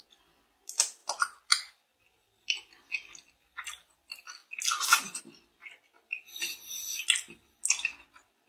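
A person chewing and gnawing braised oxtail meat off the bone, in irregular short bursts of mouth noise and clicks, loudest a little past halfway.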